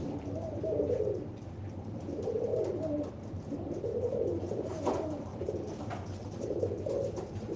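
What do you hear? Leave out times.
Cuban pouter pigeons cooing, one rolling coo after another and often overlapping.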